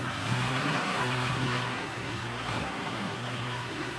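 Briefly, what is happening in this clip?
Gehl RS8-42 telehandler's four-cylinder John Deere diesel engine running, its note shifting up and down a few times.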